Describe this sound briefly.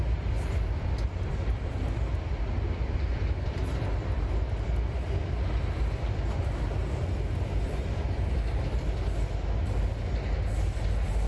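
Freight train wagons rolling past on the rails: a steady, loud rumble.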